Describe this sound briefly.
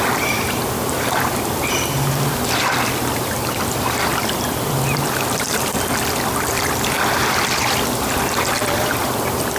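Small waves lapping and splashing irregularly against a lake shore, with a faint steady low hum underneath.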